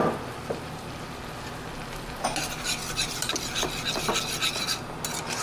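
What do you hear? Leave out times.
Metal spoon stirring and scraping a liquid mix of pea stock, butter and shredded dried squid in an enamelled saucepan, with a few sharp knocks of the spoon against the pot.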